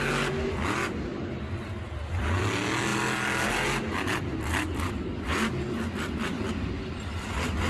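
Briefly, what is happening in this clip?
Loud monster truck supercharged V8 revving up and down over and over, with a few brief drops in throttle.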